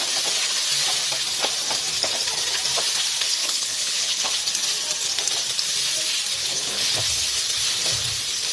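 Sliced red onions sizzling steadily in hot oil in a nonstick wok, with scattered light scrapes and taps of a wooden spatula stirring them.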